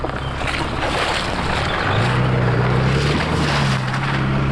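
Mercedes-Benz GLE 350d's six-cylinder diesel engine as the SUV drives past on a dirt track. Its hum comes up about two seconds in and steps up in pitch, over a steady rushing noise.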